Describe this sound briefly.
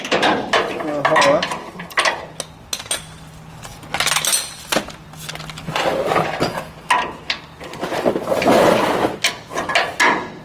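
Clicks and clanks of a ratchet and socket working a truck bed-mount bolt through a long extension bar.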